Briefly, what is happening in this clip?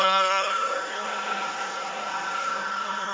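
Scale model Sikorsky HO3S-1G helicopter's combustion engine running at a steady pitch in flight.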